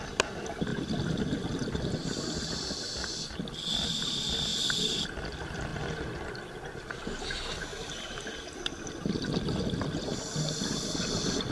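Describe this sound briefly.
Scuba diver breathing through a regulator underwater.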